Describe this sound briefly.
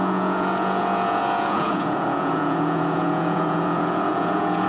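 Race car engine heard from inside the cabin at racing speed, its note repeatedly rising and dropping with gear changes and braking.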